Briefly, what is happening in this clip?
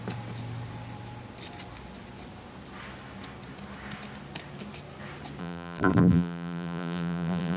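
Scissors snipping through paper strips in small, scattered clicks and cuts, trimming a woven paper fish.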